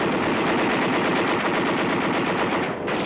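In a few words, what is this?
machine gun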